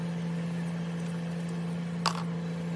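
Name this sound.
machine drone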